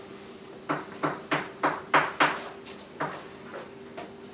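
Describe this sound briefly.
Chalk tapping and scratching on a blackboard as an equation is written.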